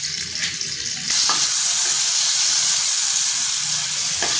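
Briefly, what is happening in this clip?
Whole green chillies, salted, sizzling as they fry in hot ghee.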